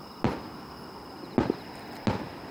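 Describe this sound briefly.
Aerial fireworks going off: a string of sharp bangs at irregular intervals, some loud and some faint. Steady high-pitched insect chirping runs underneath.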